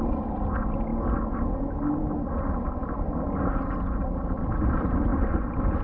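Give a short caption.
Muffled water sloshing and gurgling around a camera held at the water's surface while wading in the shallows.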